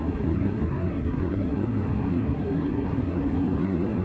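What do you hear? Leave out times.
Freight train cars rolling past close by.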